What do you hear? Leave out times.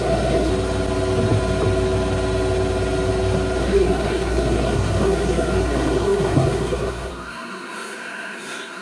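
Steady drone of a CNC router's machinery running at idle.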